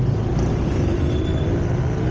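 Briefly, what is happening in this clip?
Road traffic and engine rumble heard from a motorbike, with a few rising engine tones.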